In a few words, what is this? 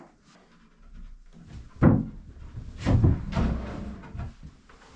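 floor panels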